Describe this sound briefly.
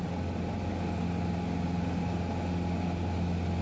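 Cessna light aircraft's piston engine and propeller running steadily at takeoff power through the ground roll and climb-out, heard from inside the cabin.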